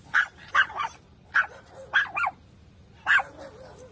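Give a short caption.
A small dog barking: short, sharp, high yaps in quick bursts of two to four.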